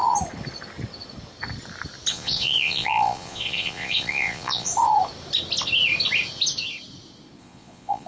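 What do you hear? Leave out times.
Wild birds calling.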